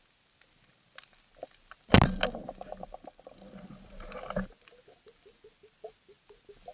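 Underwater sounds during a speargun dive: a sharp knock about two seconds in, then a couple of seconds of rapid rattling and bubbling that cuts off suddenly, with faint clicking before and after.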